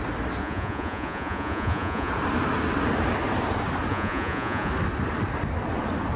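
Road traffic noise on a city street: a steady rush of car engines and tyres, a little fuller in the middle.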